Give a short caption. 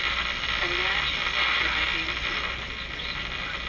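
Stewart Warner R514 tube radio's loudspeaker giving a steady hiss and crackle of static as the set is tuned, with a few faint brief tones in the noise.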